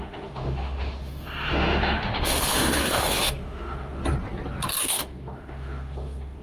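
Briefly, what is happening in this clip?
A steel bricklaying trowel scraping through sand-and-cement mortar, taking it off the mortar board and spreading a bed along a course of bricks.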